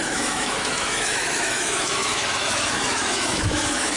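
An engine running steadily, with a broad hiss over it.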